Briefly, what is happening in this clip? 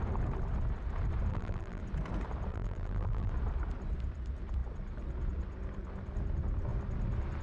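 Wind buffeting the microphone of a moving electric bike, a steady low rumble, with the bike's tyres rolling over the trail.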